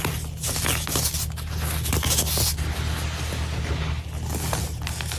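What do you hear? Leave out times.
Hardened baking soda being crushed and crumbled by hand, including a star-shaped piece.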